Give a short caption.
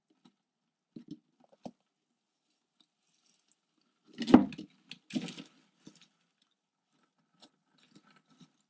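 Bark-chip substrate rustling and clicking as a California toad and a garter snake shift and struggle on it: a dozen or so short, separate scrapes and knocks at uneven intervals.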